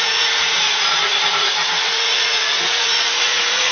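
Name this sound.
power tool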